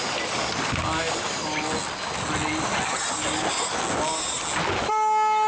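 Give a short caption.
One long blast of a horn used as a sailing race signal.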